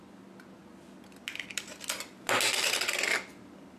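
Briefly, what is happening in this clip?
Snap-on Nikon lens cap unclipped from a 50mm Series E lens with a few sharp clicks.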